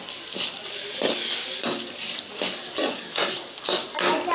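Steel spoon scraping and stirring whole spices (coriander seeds, cumin, urad and chana dal, red chillies) as they roast in a little coconut oil in a steel kadai. The scraping strokes come irregularly, about two a second, over a light sizzle.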